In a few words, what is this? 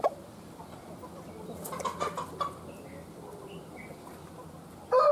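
rooster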